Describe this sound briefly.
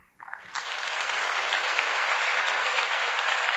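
Audience applauding steadily.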